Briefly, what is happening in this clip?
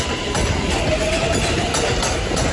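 An R188 7 subway train runs past on the elevated steel structure and away.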